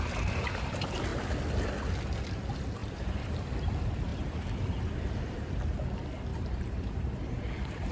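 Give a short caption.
Steady wind noise on the microphone over the continuous rush of churning spillway water.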